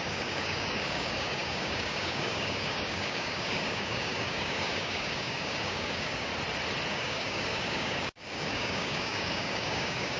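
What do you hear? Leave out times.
Waterfall plunging into a pool: a steady, even rush of falling water.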